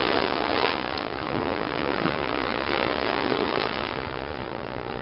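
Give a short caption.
Sea waves washing against the shore.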